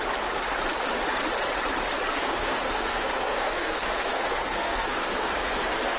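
Steady, even hiss, like rushing water.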